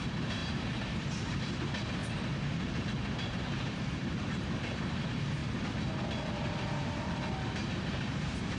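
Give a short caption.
Tank cars of a freight train rolling past steadily, the wheels clicking over the rail joints.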